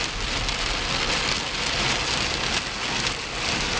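Heavy storm rain pelting a car's roof and windshield, heard from inside the cabin as a dense, steady patter, with the low rumble of the car driving on the wet highway underneath.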